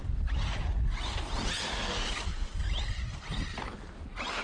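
Wind buffeting the microphone, with a crunching, scraping hiss as an Arrma Kraton 6S brushless RC monster truck drives over snow and asphalt.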